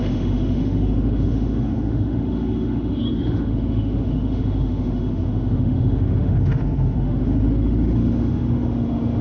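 Volkswagen Golf GTI Edition 35's turbocharged four-cylinder engine running at low revs, heard from inside the cabin as the car rolls slowly: a steady low rumble that swells slightly late on.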